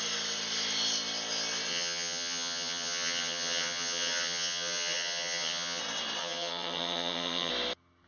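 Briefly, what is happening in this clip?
A homemade rail-mounted sawmill cutting wood, its motor and blade running steadily through the cut.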